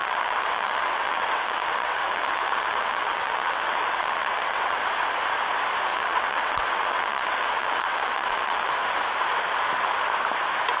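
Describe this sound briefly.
Steady rain falling on the nest and surrounding leaves, an even hiss with a few louder drops ticking close by.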